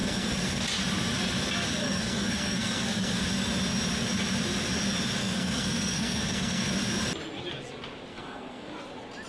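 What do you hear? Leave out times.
Steady roar of a gas-fired glassblowing furnace burner.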